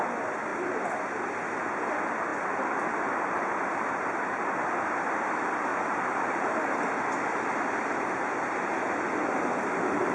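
Steady rushing noise that grows slowly louder toward the end as a Yokohama Municipal Subway Green Line 10000-series train approaches the platform.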